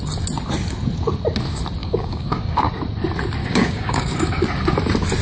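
Corgi biting and chewing corn kernels off a hand-held cob: an irregular run of crisp crunches and clicks, with one sharper snap under half a second in.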